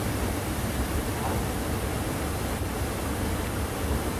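Waterfall: water pouring down a steep, mossy rock face, a steady, loud, even rush of water.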